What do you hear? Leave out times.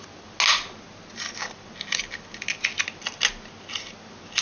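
Steel tweezers clicking and tapping against small plastic model-kit parts: a string of light, sharp, irregular clicks.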